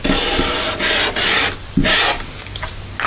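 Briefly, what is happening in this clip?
Glue stick rubbed in scratchy strokes across cardstock, with a few sharp clicks and taps in between.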